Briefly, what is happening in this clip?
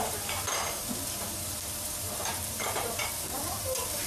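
Diced chicken, onion and mushrooms sizzling on a teppanyaki steel griddle, with the clicks and scrapes of a metal spatula and fork turning and chopping them.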